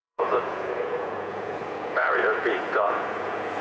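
A race commentator talking over the circuit public-address loudspeakers, with a steady low vehicle drone underneath; the sound cuts in abruptly just after the start, out of silence.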